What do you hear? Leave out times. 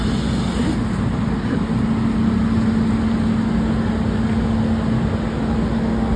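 Fire apparatus diesel engine running steadily with a constant hum, driving the pump that feeds the hose line.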